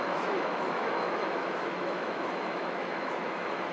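Twin-engine jet airliner rolling along the runway with its engines at high power: a steady, loud rushing noise.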